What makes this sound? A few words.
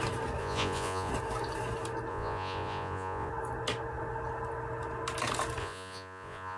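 eating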